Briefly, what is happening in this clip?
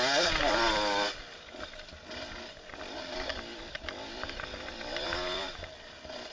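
KTM enduro motorcycle engine revving up and down as it rides a dirt trail, heard faintly.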